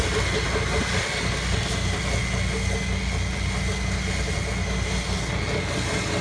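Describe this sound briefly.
Tractor diesel engines running steadily under trenching and sand-backfill work, with a steady high whine over them.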